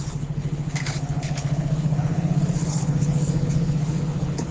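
Fire catching and burning in a clay stove, a low, fast-fluttering rumble with a few faint crackles.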